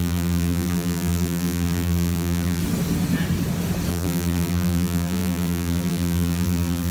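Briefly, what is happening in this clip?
Gas-fired glory hole running with a steady rushing roar and low hum while a large glass piece reheats inside it.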